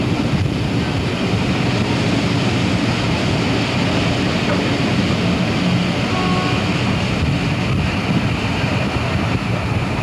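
A train running steadily, heard from on board: an even rumble with rushing wind noise on the microphone.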